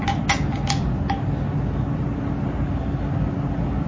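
A few light metal clicks in the first second and a half as a steel T block is set into a depth master gauge stand. A faint steady hum follows.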